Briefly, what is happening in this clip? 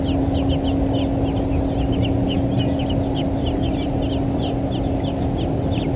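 American robin nestlings begging for food.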